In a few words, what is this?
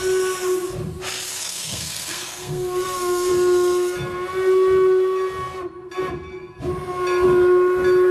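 steam locomotive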